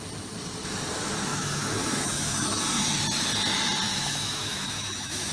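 Z-gauge model train running past close by: the faint whine of its small electric motor and the rolling of its wheels on the track, over a steady hiss. It grows louder about half a second in and eases off near the end.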